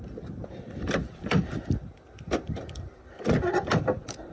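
A run of clicks and knocks as a Peugeot 207's driver's door is unlatched and pulled open, the busiest stretch coming in the last second or so. Its hinges are dry and want lubricating.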